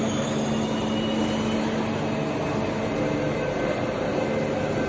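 Metro train running: a steady noise with a low, steady hum.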